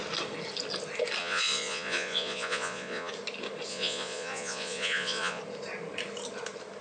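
A person chewing a mouthful of couscous close to the microphone: quiet, with scattered small wet mouth clicks and smacks.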